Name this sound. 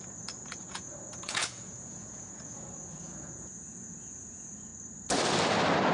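rifle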